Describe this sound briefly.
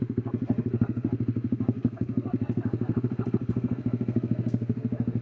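Small racing motorcycle engine running steadily at idle.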